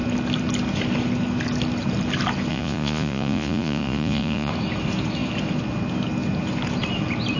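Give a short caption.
Waterside ambience: a steady low hum.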